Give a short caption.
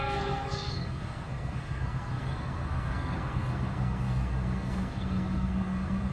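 Diesel passenger train behind a CC 206 diesel-electric locomotive pulling away, with a steady low engine rumble.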